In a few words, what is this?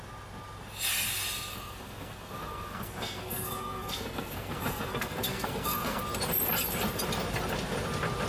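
bulldozer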